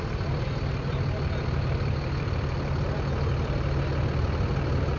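Diesel engine of a Freightliner M2 heavy-duty truck running at low speed while the RV rig is backed into its site, a steady low rumble.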